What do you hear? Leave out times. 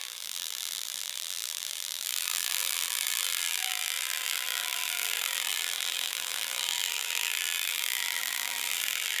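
Angle grinder with a cut-off disc cutting through the steel wall of a tank, a loud grinding whine whose pitch wavers as the disc bites.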